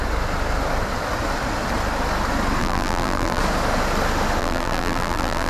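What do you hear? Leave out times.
Mountain stream rushing and splashing over boulders, a steady even noise.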